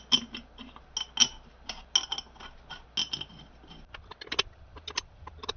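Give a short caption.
Steel bolts clinking against a metal gearbox cover as they are set into their holes and turned in by hand, a run of light metallic clicks with a brief ring to many of them.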